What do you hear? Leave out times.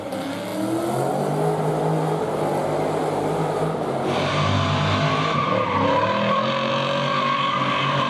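Drift car's engine revving up and down hard while its spinning rear tyres slide and skid on tarmac.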